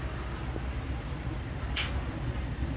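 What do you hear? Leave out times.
A big aluminium pan of octopus boiling hard on a gas stove: steady bubbling and burner noise with a low hum, and a few light clinks of a metal spatula against the pan.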